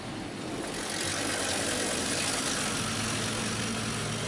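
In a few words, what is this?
car wash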